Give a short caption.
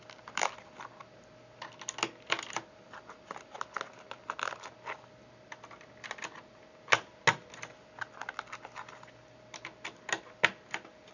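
Plastic keycaps being pushed onto the Cherry MX switches of a CM Storm Quickfire TK mechanical keyboard's number pad: a run of irregular sharp plastic clicks and clacks.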